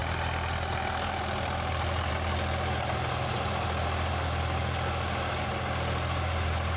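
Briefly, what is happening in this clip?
Sonalika DI 42 RX tractor's diesel engine running steadily under load while driving a rotavator that tills the soil.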